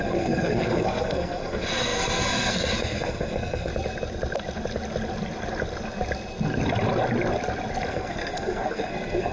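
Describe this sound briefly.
A scuba diver breathing through a regulator, heard underwater over a steady low rushing. Exhaled air bubbles out in three louder bubbling swells, and two brief high hisses of inhaled air come between them.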